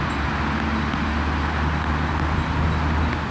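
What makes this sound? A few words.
engine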